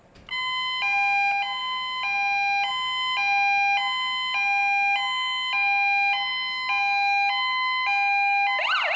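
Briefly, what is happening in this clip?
Siren of a Mercedes Sprinter fire-rescue vehicle responding to an emergency call.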